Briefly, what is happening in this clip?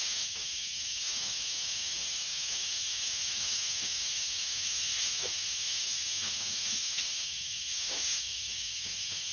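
Neiko 31207A mini HVLP gravity-feed spray gun hissing steadily as it sprays base coat in passes.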